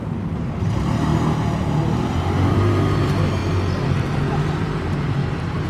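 City street traffic: a passing motor vehicle's engine grows louder from about half a second in, is loudest near the middle, and fades away over a steady low traffic rumble.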